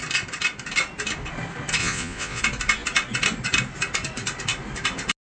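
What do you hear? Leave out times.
Dense, rapid metallic clicking and ticking from the spokes of a motorcycle spoked wheel on a truing stand being adjusted with a spoke wrench.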